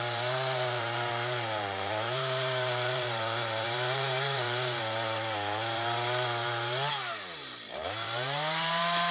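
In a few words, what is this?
chainsaw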